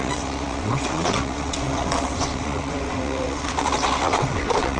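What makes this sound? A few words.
handling clicks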